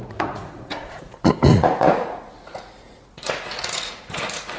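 A few sharp knocks and clicks of a screwdriver and bolt hardware against a metal kayak adapter plate as a bolt is driven in, loudest about one and a half seconds in, followed by soft rustling.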